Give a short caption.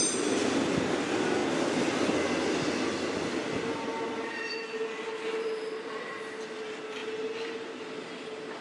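Autorack freight cars rolling past, their steel wheels rumbling on the rails, with several brief high-pitched wheel squeals.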